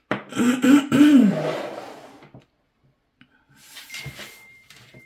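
A person's long breathy voiced exhale, like a drawn-out sigh, lasting about two seconds with its pitch rising and then falling. Faint rustling follows near the end.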